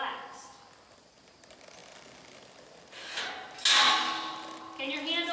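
A single sharp metal clang from a steel pipe gate or its latch, about three and a half seconds in, ringing on briefly as it dies away. A woman's voice talks before and after it.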